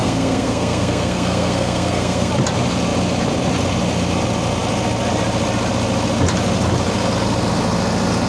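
Diesel engines of JCB backhoe loaders running steadily while their buckets push on an overturned tipper truck, with two short sharp knocks, one about two seconds in and one about six seconds in.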